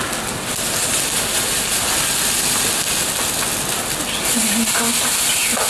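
Hot oil sizzling in a frying pan as semolina-and-kefir fritters (oladyi) fry. The sizzle grows louder about four and a half seconds in, as fresh spoonfuls of batter go into the oil, with a small click about a second in.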